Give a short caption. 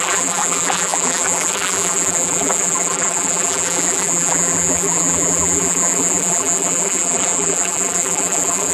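A steady, high-pitched trill of crickets, with faint scattered rustles and scrapes of gloved hands digging through potting soil in a plastic container.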